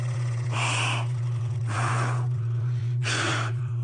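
A person blowing breath into freezing hands to warm them: three breathy puffs about a second apart, over a steady low electrical hum.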